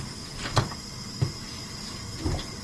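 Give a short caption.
Water running steadily from a kitchen tap into the sink while something bloody is rinsed. Short knocks and clatters of handling in the sink come now and then, about ten in all.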